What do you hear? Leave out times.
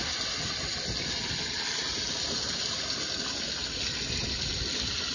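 Standing street water gushing steadily down a storm drain that has just been cleared of leaf muck.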